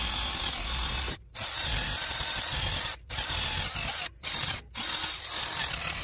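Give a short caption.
Cordless drill spinning a wire wheel brush against a cast copper ingot clamped in a bench vise, scouring off the casting scale in several runs with short stops between them. Before it, scattered light clicks and knocks over a low hum.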